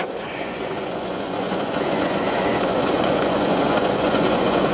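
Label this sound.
blowtorch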